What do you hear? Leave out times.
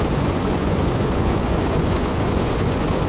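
Hero XPulse 200 motorcycle running steadily at cruising speed, mostly buried under a loud, unbroken rush of riding wind on the microphone.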